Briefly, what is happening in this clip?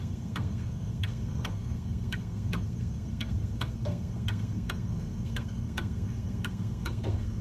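Antique Black Forest cuckoo clock's weight-driven pendulum movement ticking steadily and evenly over a low hum.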